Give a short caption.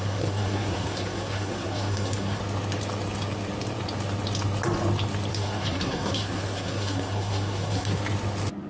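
Batter-coated stuffed tofu deep-frying in oil in a wok.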